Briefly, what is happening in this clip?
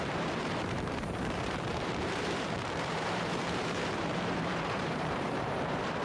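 Speedboat running at speed: a steady engine drone under heavy wind buffeting on the microphone and the rush of water along the hull.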